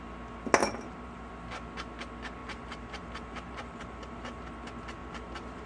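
One sharp clack about half a second in as a craft knife is set down on the table. Then a run of quick, even rubbing strokes, about four to five a second, as a sanding block works over a small epoxy resin cat figurine.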